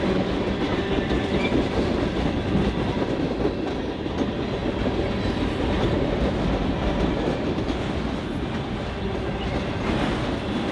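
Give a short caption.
Freight train cars (tank cars, autoracks, a coil car) rolling past at close range: a steady rumble with the wheels clacking rhythmically over rail joints.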